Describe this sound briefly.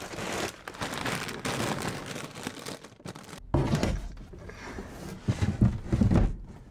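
Plastic food packaging crinkling and rustling as groceries are shifted about in an under-seat storage locker.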